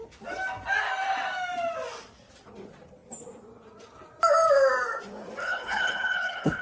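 Rooster crowing twice, each crow a long call falling in pitch at its end. The second crow starts suddenly about four seconds in and is louder. A sharp click comes near the end.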